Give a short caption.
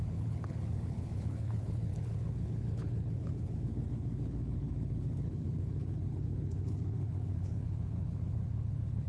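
Square-body Chevy pickup's 307 small-block V8, built with 350 heads, an RV cam and headers, idling steadily with an even low exhaust rumble.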